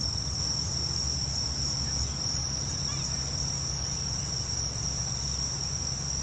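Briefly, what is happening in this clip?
Insects in the grass trilling without a break at one high, steady pitch.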